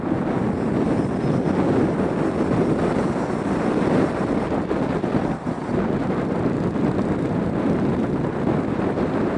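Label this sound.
motorcycle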